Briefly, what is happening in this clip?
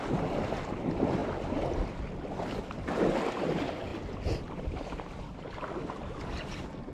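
Wind buffeting the microphone over choppy open water, with irregular knocks and rattles from the spinning rod and reel being handled.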